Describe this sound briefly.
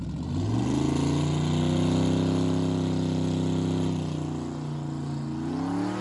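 Turbocharged Chevy S10 drag truck's engine revving hard in a burnout.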